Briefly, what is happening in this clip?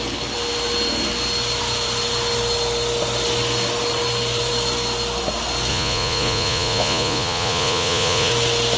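Bissell PowerForce Helix bagless upright vacuum cleaner running steadily as it is pushed back and forth over carpet: a constant motor whine under a hiss of rushing air.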